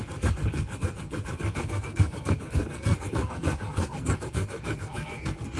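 Fresh ginger grated by hand on a metal box grater, in quick, even strokes.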